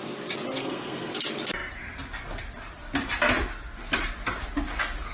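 A steady hum broken by two sharp clicks, then, after a cut, a golden retriever's claws clicking and paws knocking on wooden stairs as it steps down, over a low rumble.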